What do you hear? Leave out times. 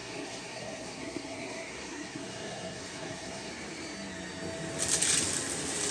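Cordless stick vacuum running with a steady hum and thin whine.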